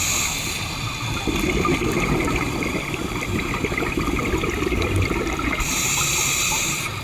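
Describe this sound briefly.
Scuba diver breathing through a regulator underwater.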